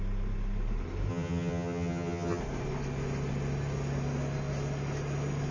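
JCB backhoe loader's diesel engine heard from inside the cab, running steadily, then revving up about half a second in and holding the higher speed under load as it pushes a stuck water tanker.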